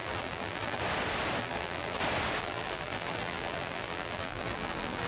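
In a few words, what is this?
waterfall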